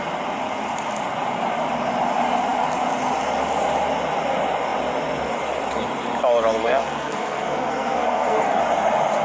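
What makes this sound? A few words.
vehicle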